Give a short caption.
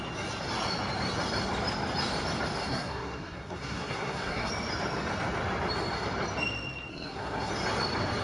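Volvo ECR145DL crawler excavator travelling on its steel tracks: a steady mechanical clatter of track links with short high-pitched squeals coming and going, over the running engine.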